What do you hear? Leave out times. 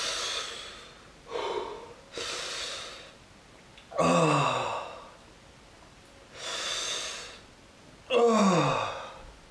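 A man breathing hard through the burn of a superhot chilli pepper.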